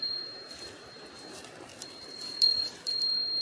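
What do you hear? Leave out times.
A metal bear bell jingling as its wearer walks, struck in uneven clusters; each strike rings on with one clear high tone.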